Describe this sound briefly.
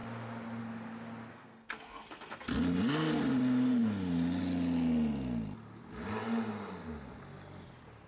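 Modified Porsche 997 GT2's twin-turbo flat-six through an Akrapovic exhaust.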